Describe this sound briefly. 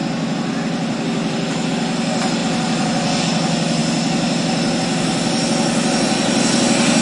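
InterCity 125 (HST) diesel power car approaching and passing close by: a steady diesel engine note with a high whine over it, growing louder as it nears.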